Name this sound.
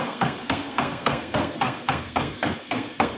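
hammer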